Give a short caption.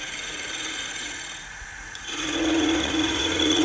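Mini milling machine running.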